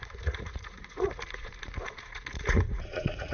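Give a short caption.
Underwater sound picked up through a camera housing: water gurgling and sloshing.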